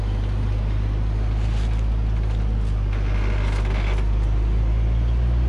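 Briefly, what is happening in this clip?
Engine of a Hoa Mai truck overloaded with acacia logs, running low and steady as it crawls down a rutted dirt forest track.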